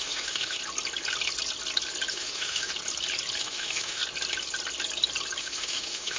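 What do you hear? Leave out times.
Aquarium water bubbling and trickling steadily, a continuous fine crackling hiss of bubbles and running water.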